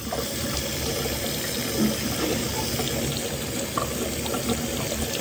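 Faucet running steadily, the stream splashing over a glass jar held beneath it and into a sink.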